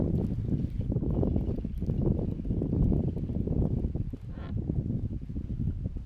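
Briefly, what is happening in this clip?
Wind buffeting the microphone: a loud, uneven low rumble that rises and falls.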